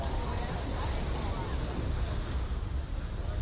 花瓶岩, Hsiao Liouciou Island - In Sightseeing
In Sightseeing, Sound of the waves, Tourists are dabble